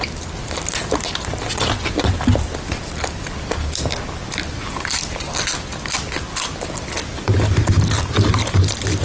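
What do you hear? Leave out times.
A person chewing and biting crunchy food, with irregular sharp crunches and softer mouth sounds between them.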